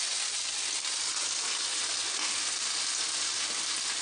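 Hot fat sizzling steadily, an even high hiss, with a faint click about two and a half seconds in.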